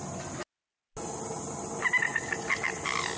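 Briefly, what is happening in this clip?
Swamp ambience.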